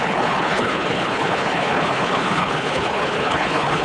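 Heavy rain falling steadily on a car's roof and windscreen, heard from inside the car, with a couple of sharper drop ticks.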